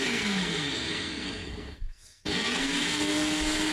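Countertop blender running loud while blending frozen beetroot. Its motor pitch rises, holds and then sags; it cuts out briefly about two seconds in and starts again.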